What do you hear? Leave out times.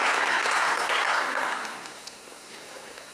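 Audience applauding.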